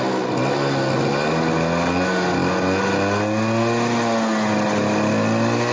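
Bajaj Chetak scooter's single-cylinder engine running, its speed rising gently to a peak midway and easing back.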